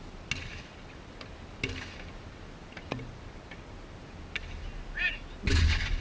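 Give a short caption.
Small muzzle-loading field cannons firing in turn: fainter sharp reports early on.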